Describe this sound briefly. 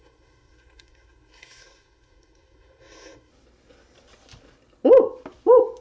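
A person chewing a bite of hot, flaky pastry with their mouth full, only faint small clicks.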